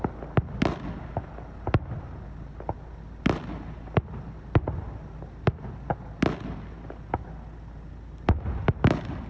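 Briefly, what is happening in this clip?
Fireworks display: aerial shells going off in sharp bangs, dozens in irregular succession, some in quick clusters of smaller pops.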